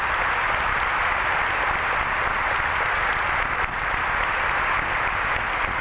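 Large crowd applauding, a dense, steady clapping.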